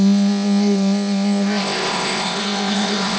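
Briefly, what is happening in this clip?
CNC router's HSD spindle running with a steady whine while its V-bit carves a sheet board.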